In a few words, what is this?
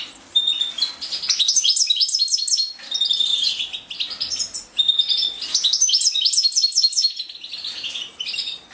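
goldfinch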